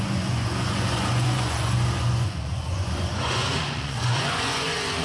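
Monster truck engine running loud and revving, its pitch climbing about two-thirds of the way through as the truck accelerates across the dirt.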